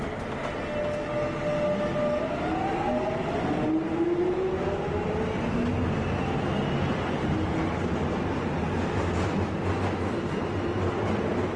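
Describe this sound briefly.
London Underground Jubilee line 1996 Stock train pulling away, heard from inside the carriage.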